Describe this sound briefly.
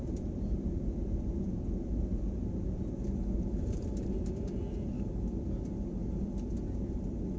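Airliner engines at takeoff power heard from inside the cabin during the takeoff run.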